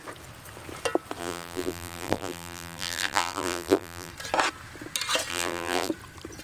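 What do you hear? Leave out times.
A metal spoon stirring chopped raw meat and seasonings in a metal pot: clinks and scrapes against the pot come in several bursts over a steady background hiss.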